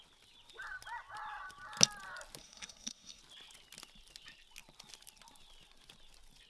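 A rooster crowing once, starting about half a second in and lasting about a second and a half, over scattered light clicks and taps, with a sharp knock at the start and another about two seconds in.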